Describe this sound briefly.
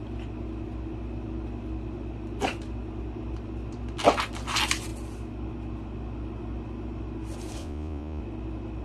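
French bulldog making a few short, sharp sounds.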